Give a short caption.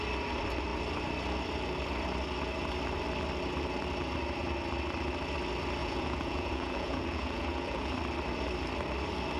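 Dune buggy engine running loud and steady as the buggy drives across sand, heard from close up on its roll bar.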